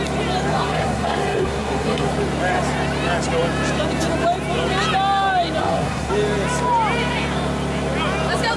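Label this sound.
shouting voices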